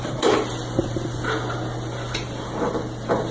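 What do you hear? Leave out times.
Edison Diamond Disc phonograph being started by hand: a brief rustle and several sharp mechanical clicks at the turntable and reproducer.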